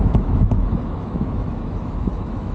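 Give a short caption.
A car driving along a road: a steady low rumble of engine and tyre noise with a faint hum, and a few light clicks.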